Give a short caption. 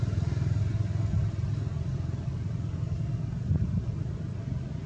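Road traffic going by.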